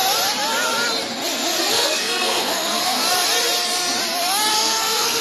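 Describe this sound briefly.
Several 1/8-scale nitro buggies' small two-stroke glow-fuel engines racing together, their high-pitched whines rising and falling as each car revs and backs off through the jumps and corners.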